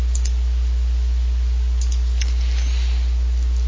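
Computer mouse clicks: a quick pair about half a second in, then another quick pair and a single click about two seconds in, over a steady low electrical hum.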